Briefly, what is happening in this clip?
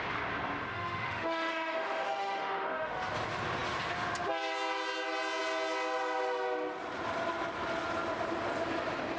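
Air horns of BNSF GE AC44CW and ES44AC freight locomotives blowing the grade-crossing signal, long, long, short, long, growing louder as the train approaches.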